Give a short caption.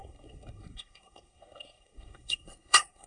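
Close-up mouth sounds of a person chewing a mouthful of noodles and beef meatball in broth, wet and clicking.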